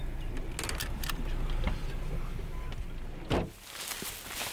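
Low rumble inside a car, with a few sharp clicks about a second in, then a car door shut with a loud thump about three and a half seconds in. After the thump the rumble is gone and only quieter open-air background remains.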